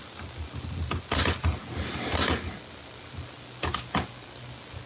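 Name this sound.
laptop touchpad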